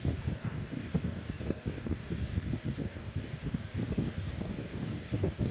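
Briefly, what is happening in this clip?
Steady rumbling air noise from a fan, with the airflow buffeting the microphone.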